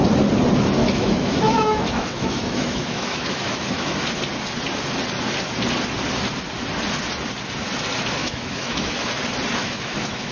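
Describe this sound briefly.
Heavy rain falling steadily.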